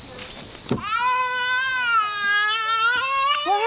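A young child crying out in pain in one long wail, starting just after a thump about a second in. He has been hurt coming down a sun-heated playground slide, which the parents think burned him.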